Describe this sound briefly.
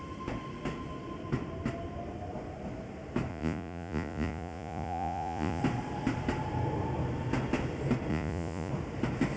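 Keihan 13000-series electric train pulling out and accelerating past the platform. A rising electric motor whine sounds under the wheels clacking over rail joints, the clacks coming in pairs and faster as it gathers speed.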